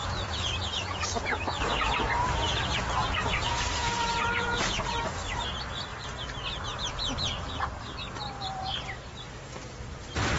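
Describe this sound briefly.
Chickens clucking softly as they peck, with small birds chirping and a few brief calls.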